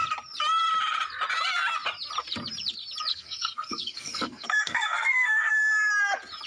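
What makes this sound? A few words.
chickens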